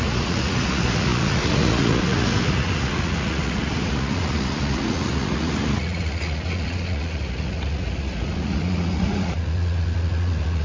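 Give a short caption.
Road traffic on a busy city street: cars passing and engines running in a continuous low hum.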